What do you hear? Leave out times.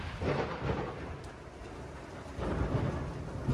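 Summer thunderstorm: steady rain falling.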